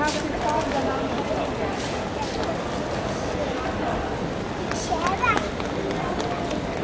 Main Station, Utrecht, Niederlande - steps and cases
recorded on a bench, microphone next to the floor - after the sound next to this one...